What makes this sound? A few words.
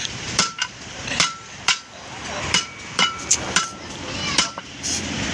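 metal hammering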